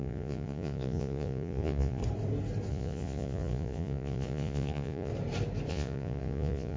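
Fingers rubbing crushed graham crumbs through a small wire-mesh strainer: a stream of irregular dry scratching and rustling, over a low steady hum.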